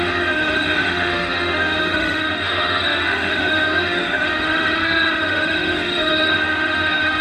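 Electric motors and propellers of a DJI Naza-controlled multirotor drone running steadily as it hovers just above the grass, heard up close from its onboard GoPro: a loud, even whine made of several held tones over a low hum.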